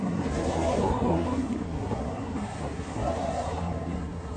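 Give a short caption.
Motorboat under way: a steady engine hum under wind buffeting the microphone.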